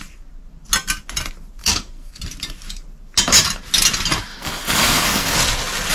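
Cookie cutters clinking and clacking against each other as they are gathered up and stacked by hand, in a string of sharp clicks. Near the end a dense rustling and handling noise takes over.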